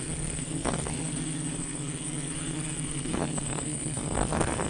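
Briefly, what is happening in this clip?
Quadcopter's electric motors and propellers running in flight, a steady buzzing hum that shifts a little in pitch with the throttle.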